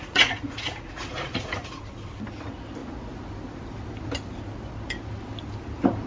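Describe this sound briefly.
Light clicks and taps of small objects handled on a table: reed diffuser sticks knocking against the glass bottle.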